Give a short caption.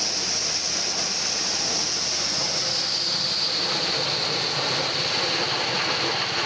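Small engine-driven corn threshing machine running while shelling maize cobs.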